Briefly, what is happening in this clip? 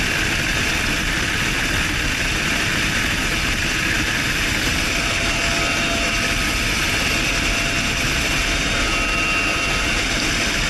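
UH-1Y Venom helicopter in flight, its twin turboshaft engines and rotors making a steady, loud noise heard through the open gunner's door, with faint whining tones that come and go.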